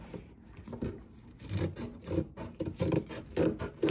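Scissors cutting through a thin cardboard snack box, a run of short snips a few per second that get louder in the second half, the loudest near the end.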